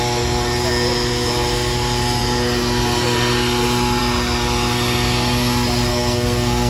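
Steady droning hum of a motor or small engine running at a constant speed, with a clear low pitch.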